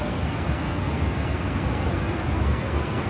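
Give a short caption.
Steady low rumble of city background noise with a faint hiss above it.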